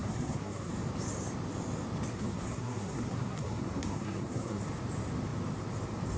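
Stylus scratching across a pen tablet in short strokes, erasing handwritten notes, over a steady low hum.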